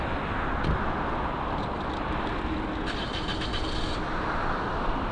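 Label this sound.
jet engine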